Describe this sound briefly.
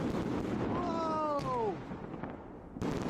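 Fireworks display: aerial shells launching and bursting in quick succession, a dense, continuous barrage of bangs.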